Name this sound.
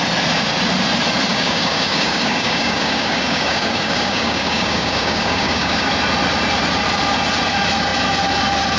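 freight train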